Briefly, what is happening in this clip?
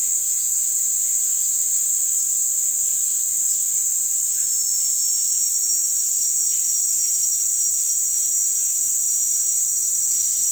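Steady, high-pitched chorus of insects droning without a break.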